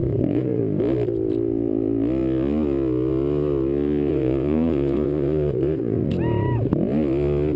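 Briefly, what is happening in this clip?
Sport quad (ATV) engine under hard riding, its pitch repeatedly climbing as it accelerates and dropping off as the throttle is let off for corners and shifts.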